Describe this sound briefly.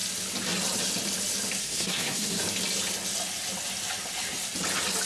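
Kitchen tap running steadily into a stainless-steel sink while dishes are washed by hand, with several clinks and knocks of glasses and dishware.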